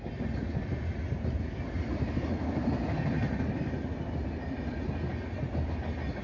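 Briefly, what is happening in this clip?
Passenger coaches of a long Indian Railways express rolling past at close range: continuous wheel rumble and clickety-clack over the rail joints, with a thin wheel squeal.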